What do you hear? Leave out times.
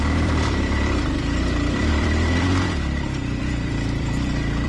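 Motocross bike engine running steadily while riding.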